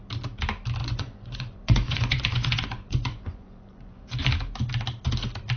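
Typing on a computer keyboard: quick runs of keystrokes in three bursts, with a pause of about a second past the middle, as terminal commands are typed.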